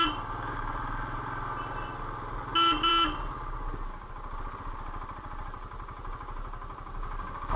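A horn gives one short toot at the start and two quick toots about three seconds in, over the low, steady running of a motorcycle engine at slow speed on a dirt track.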